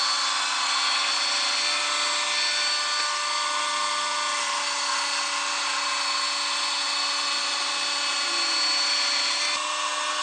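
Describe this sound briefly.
WoodKing FB 20 horizontal band sawmill cutting lengthwise through a large log, running steadily with a constant whine over a hiss of sawdust.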